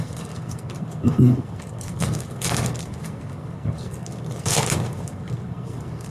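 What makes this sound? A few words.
card pack wrapper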